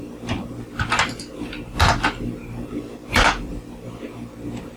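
A few faint, separate clicks of computer keyboard keys during code editing, the two loudest about two seconds and three and a half seconds in.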